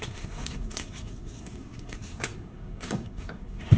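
Trading cards being handled on a table: faint rustling with a few soft taps, the most distinct about two and a half seconds in and near the end.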